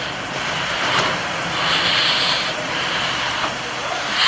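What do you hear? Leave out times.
Mercedes van's engine running as it pulls slowly past at close range, over steady outdoor noise.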